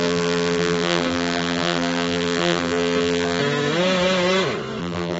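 Small motorbike engine idling, with the throttle blipped three times, then revved and held briefly before the revs fall away near the end.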